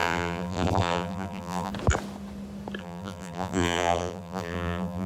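Four short, sharp, breathy bursts from a person close to the microphone, at uneven gaps over about four seconds, with a steady low hum underneath.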